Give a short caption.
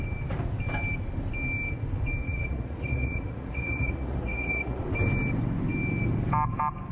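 A vehicle's reversing alarm beeping.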